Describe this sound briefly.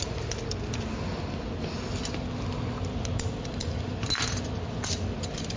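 Metal clips and hardware of a resistance band clinking and clicking as the band is double-looped on a door anchor and pulled taut: scattered light clicks.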